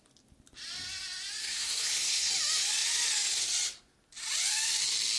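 LEGO Mindstorms NXT servo motors driving a tracked robot: a geared electric motor whine that wavers up and down in pitch as the speed changes. It starts about half a second in, runs for about three seconds, stops briefly, then runs again near the end.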